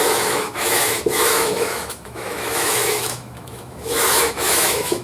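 Sandpaper rubbed by hand over the shellac finish of a wooden radio cabinet, in about seven uneven back-and-forth strokes, roughly one a second. The light sanding roughens the crazed old shellac to break the glaze without taking the finish off.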